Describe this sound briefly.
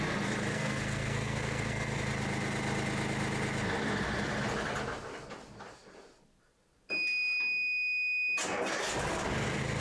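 Yanmar compact tractor's diesel engine idling.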